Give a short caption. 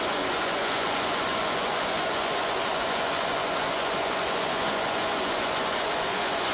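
Diesel-hauled train running along a curving line: a steady, loud rumble of wheels on rail and running gear.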